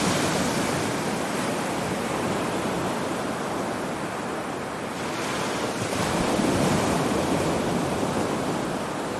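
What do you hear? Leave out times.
Ocean surf on a sandy beach.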